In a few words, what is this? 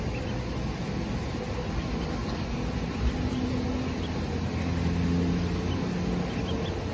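vehicle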